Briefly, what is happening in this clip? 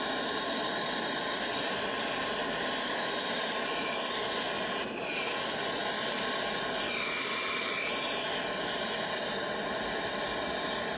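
Gas torch burning with a steady hiss as its flame plays on a melting dish of molten sterling silver.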